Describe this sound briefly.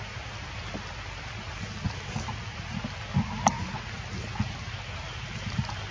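Steady rain falling on wet stone, a continuous even hiss.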